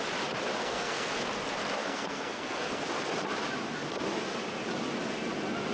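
Steady rush of surf and spray as a cabin cruiser runs fast through choppy inlet waves, with wind on the microphone.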